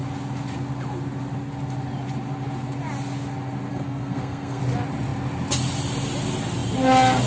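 Kyiv-12.03 trolleybus standing at a stop with a steady electrical hum from its on-board equipment. About five and a half seconds in comes a hiss of released compressed air that fades over a couple of seconds, then a short beep near the end.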